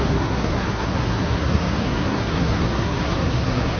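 Small waterfall rushing steadily: an even, unbroken hiss of falling water.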